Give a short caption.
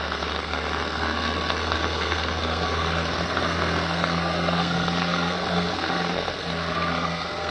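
Rental go-kart's small engine running steadily under the onboard camera, its note drifting slightly up and down as the speed changes.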